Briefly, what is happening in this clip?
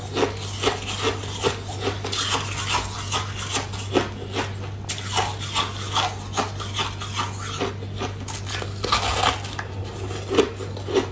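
Repeated crisp crunching of foamy, porous ice being bitten off a round slab and chewed, a steady run of sharp crackles.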